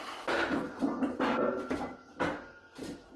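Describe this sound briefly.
Heavy, forceful breathing of a lifter bracing under a loaded cambered squat bar, with scattered clicks and knocks from the bar and its iron plates as it is lifted out of the rack.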